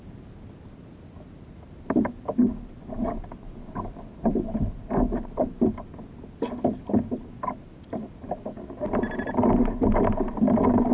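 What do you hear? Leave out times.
Choppy water slapping and splashing against the hull of a Hobie fishing kayak, with irregular knocks and sloshes.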